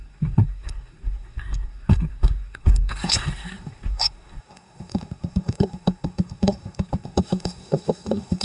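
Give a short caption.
Dirt bike ridden over a rough, rutted trail, heard from an onboard camera: the engine running under a constant rattle of knocks and clunks from the bike over the bumps.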